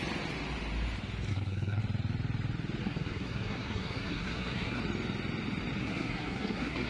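Road traffic going by: trucks and motorcycles with their engines running, a steady low rumble that swells for a moment about one and a half seconds in.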